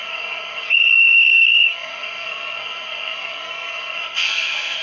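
An ESU sound decoder in a model DB class 218 diesel locomotive plays the engine idling steadily. About a second in there is a single shrill whistle blast lasting about a second, and near the end a sudden burst of air hiss.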